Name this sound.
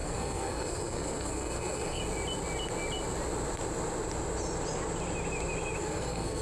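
insects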